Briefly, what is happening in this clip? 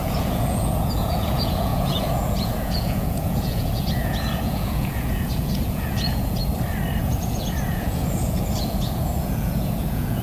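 Birds calling in short, scattered calls over a steady low rumble.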